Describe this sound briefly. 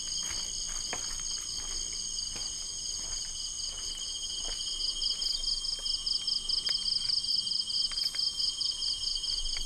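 Steady, loud chorus of insects: several high-pitched tones layered together, one of them rapidly pulsing, with scattered faint clicks and knocks throughout.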